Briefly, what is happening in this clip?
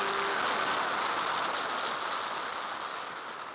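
Sport motorcycle at speed, heard from an onboard camera with heavy wind rush on the microphone.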